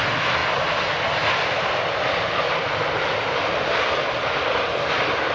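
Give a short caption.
A China Southern Airbus A330's jet engines running loud as it touches down and rolls out along the runway.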